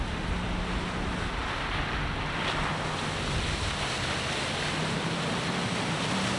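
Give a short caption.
An off-road 4x4's engine working hard under load, its pitch climbing slightly, under a loud rushing noise.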